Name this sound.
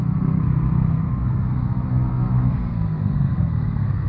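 vehicle engine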